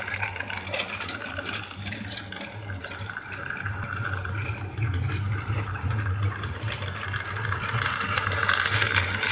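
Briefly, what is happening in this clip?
Battery-powered toy train's small motor whirring as it runs laps around a plastic track, its wheels rattling on the rails.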